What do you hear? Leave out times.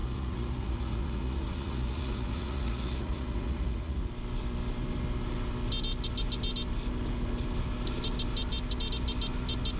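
Motor scooter engine running steadily at cruising speed, with heavy wind rumble on the microphone. Short runs of rapid, even ticking come and go several times.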